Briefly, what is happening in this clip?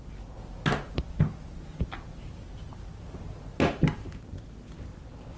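Stainless steel rolling pin knocking on the work mat as fondant is rolled and the pin is put down.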